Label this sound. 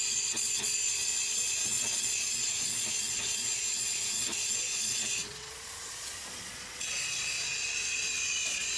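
power tool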